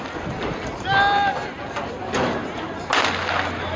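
Starting gun fired once to start a race: a single sharp crack with a short ring-out a little after three seconds in. A short steady tone sounds about a second in, over spectators' chatter.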